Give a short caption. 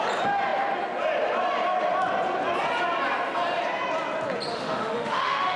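A basketball game in an echoing gym: the ball bouncing on the hardwood floor against a steady din of spectators' voices and shouts.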